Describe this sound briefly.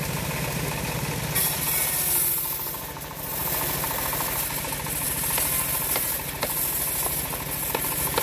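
Homemade engine-driven bandsaw mill running steadily while its blade saws through a large acacia log.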